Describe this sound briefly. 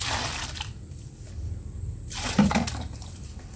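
Liquid sloshing and splashing in a bucket as it is scooped with a long-handled ladle.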